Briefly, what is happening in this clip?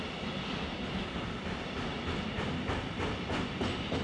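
Container freight train's wagons rolling past at steady speed, with a continuous rumble of wheels on rail.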